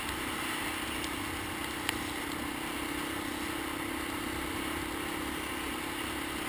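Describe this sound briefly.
Honda ATC250ES Big Red three-wheeler's single-cylinder engine running steadily under way on a dirt trail. Its note dips briefly a few times early on.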